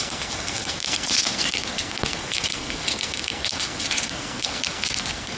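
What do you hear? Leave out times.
Origami paper of self-made tissue foil rustling and crinkling in the fingers as a small tip of the model is folded in and creased, with short, irregular clicks throughout.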